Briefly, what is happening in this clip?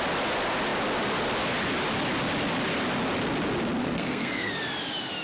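AV-8B Harrier II's Rolls-Royce Pegasus turbofan roaring through a vertical landing.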